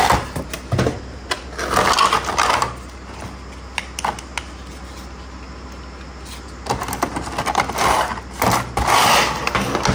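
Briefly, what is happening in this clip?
A cardboard toy box and its clear plastic packaging tray being handled and opened by hand: a run of sharp clicks and taps with stretches of rustling.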